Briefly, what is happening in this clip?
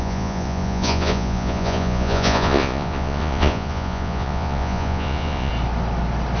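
Interior running sound of a JR West 221 series electric multiple unit.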